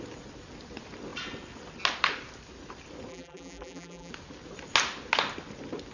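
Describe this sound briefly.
Steady rain.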